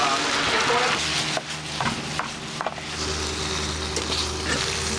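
Beaten egg sizzling on a hot cast-iron sizzle platter, loudest at the start, with a few sharp clicks in the middle.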